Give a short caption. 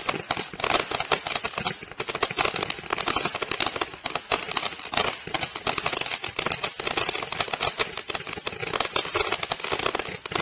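A 660-shot, 3.3-inch-by-33-inch Roman candle firing a rapid, unbroken stream of shots that starts abruptly and keeps going without a pause.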